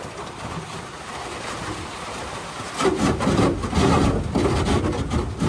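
Small boat under way, its hull knocking irregularly through the water over the noise of the running motor; the noise grows much louder about two and a half seconds in.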